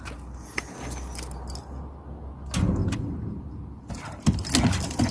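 Metal clinks from a dog's collar and lead fittings as a Patterdale terrier cross sniffs hard into a gap under wooden decking, with louder snuffling bursts about three seconds in and again near the end.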